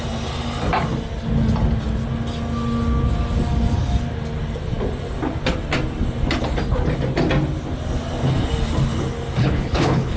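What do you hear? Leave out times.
Caterpillar 336 Next Gen hydraulic excavator's diesel engine running steadily under digging load, while the steel bucket scrapes through clay and rock, with a handful of sharp knocks and clanks as it strikes stone.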